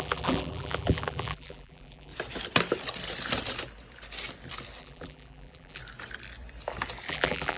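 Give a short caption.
Handling sounds of a paper takeaway bag and plastic bubble tea cups: the paper rustling and crinkling, with scattered light knocks and clicks as the cups are moved.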